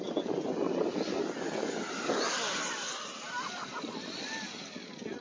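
Electric ducted-fan RC jet (70mm EDF) flying past, a rushing whine that swells to a peak around the middle and drops in pitch as it goes by, fading near the end.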